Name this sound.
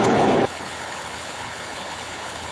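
animal call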